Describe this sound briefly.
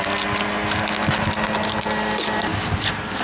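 Blue painter's tape being torn from the roll and pressed onto a shipping container's corrugated metal side: a run of small crackles and rips.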